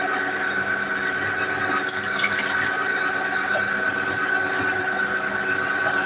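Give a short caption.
Vertical slow juicer's motor running with a steady hum while juice pours and drips from its spout into a plastic jug.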